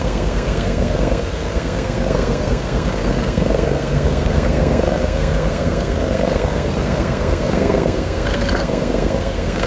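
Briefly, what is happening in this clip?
A sleeping cat breathing with a steady low rumble through its nose.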